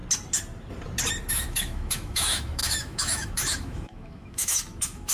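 A hamster giving a rapid series of short, high-pitched squeaks, about fifteen in quick clusters with a brief pause a little past halfway.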